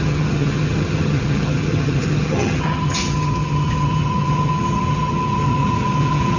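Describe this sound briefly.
Interior running noise of an Alstom Citadis X05 light rail tram pulling away from a stop and riding along street track.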